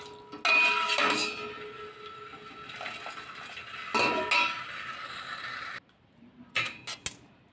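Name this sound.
ladle and pan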